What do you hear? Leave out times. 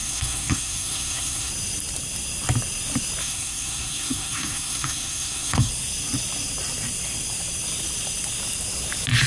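Steady high-pitched night insect chorus, several insects each holding a level tone. Scattered rustles and snaps of someone moving through undergrowth.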